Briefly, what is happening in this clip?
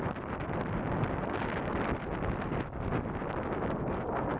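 Wind buffeting the microphone of a hand-held camera riding on a moving electric scooter: a loud, steady rush of noise.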